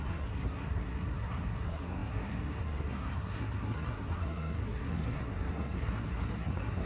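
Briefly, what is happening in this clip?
JR West 223 series electric train running fast, heard from the driver's cab: a steady rumble of wheels on rail and air rushing past.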